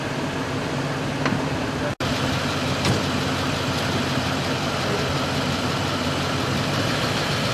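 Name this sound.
vehicle engine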